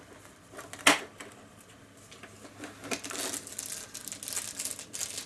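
Advent calendar packaging being opened: a single sharp click about half a second in, then a small wrapper crinkling and tearing as the figure inside is pulled out and unwrapped.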